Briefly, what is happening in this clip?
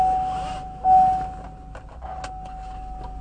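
Keys jingling and scattered clicks inside a parked vehicle.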